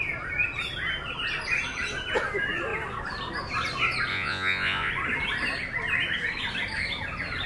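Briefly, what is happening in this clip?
White-rumped shamas (murai batu) singing together in a contest chorus: a dense mix of overlapping whistled phrases and chattering notes.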